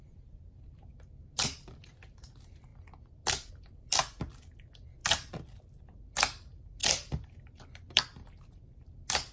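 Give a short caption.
Thick slime pressed and folded by hand, giving sharp, crisp pops and crackles at irregular intervals.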